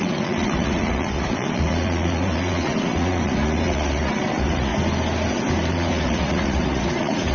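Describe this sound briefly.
Milkfish fillets sizzling in hot frying oil in a pan, a steady even hiss.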